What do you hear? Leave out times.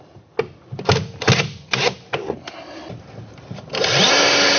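DeWalt 20V cordless drill driving screws through particleboard cabinet sides to join them.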